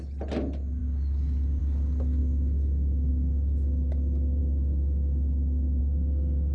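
Truck engine running steadily, a strong low drone with a faint steady whine over it.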